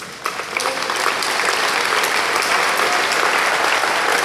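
Crowd applauding: a few scattered claps at first, filling in within about a second to steady applause.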